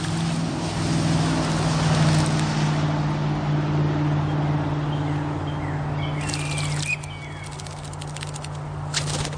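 Steady low hum of a motor vehicle engine from road traffic, easing off about six and a half seconds in. A few short bird chirps and some sharp clicks come near the end.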